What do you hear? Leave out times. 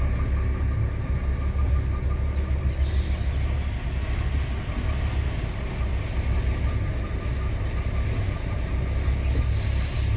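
Heavy truck's diesel engine running steadily at low revs while the rig is edged into place.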